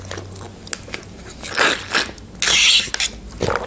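Close-miked chewing and mouth sounds of a person eating, with scattered small clicks. A louder hissing noise lasts about half a second, a little under three seconds in.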